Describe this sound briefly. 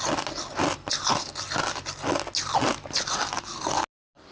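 Close-miked chewing of crushed shaved ice.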